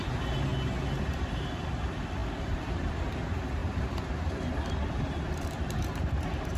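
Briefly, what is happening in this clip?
Steady low background rumble and hiss, with scattered light clicks and taps from a thick high-minus plastic lens and a clear plastic full-rim frame being handled and pressed together.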